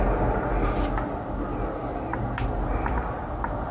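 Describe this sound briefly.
Small hand-twisted drill (pin vise) boring a mounting hole for a side mirror into a model car body.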